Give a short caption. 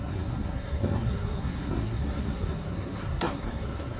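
NS SGM Sprinter electric train running, heard from inside the driver's cab.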